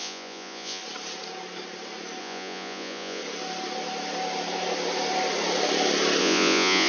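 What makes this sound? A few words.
motor vehicle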